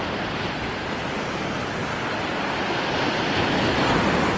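Sea surf washing over the rocks of a rocky shore: a steady rush of water that swells about four seconds in.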